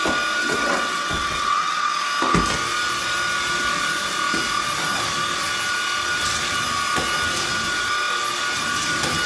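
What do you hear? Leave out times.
Tineco A10 cordless stick vacuum's brushless motor running steadily with a high whine, and a few low knocks.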